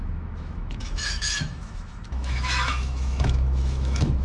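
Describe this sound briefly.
Flat steel plates and small steel parts clinking, scraping and sliding as they are handled on cardboard.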